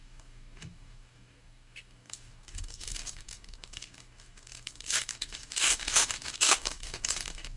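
Foil wrapper of a 2023 Panini Elite Extra Edition Baseball card pack being torn open and crinkled, starting about two and a half seconds in, after a few light clicks of card handling.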